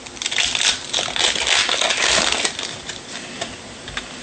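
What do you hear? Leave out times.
Foil trading-card pack wrappers crinkling and tearing as packs are ripped open one after another.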